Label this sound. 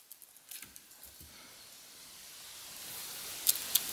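chicken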